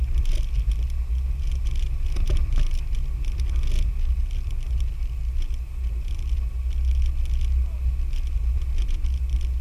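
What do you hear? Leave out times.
4x4 vehicle engine and drivetrain running with a steady deep rumble while driving an off-road trail, with scattered light knocks and rattles.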